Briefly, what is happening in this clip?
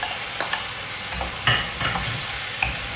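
Diced tomato and onion sizzling in a hot non-stick wok, stirred with a wooden spoon that scrapes and knocks against the pan.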